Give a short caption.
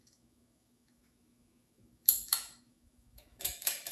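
Harbor Breeze Mayfield ceiling fan running with a faint steady hum, broken by sharp clicks.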